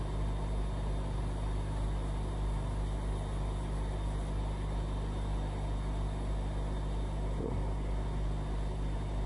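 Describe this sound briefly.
Hot air rework station blowing hot air onto a phone's CPU chip: a steady rush of air with a low hum from its blower fan.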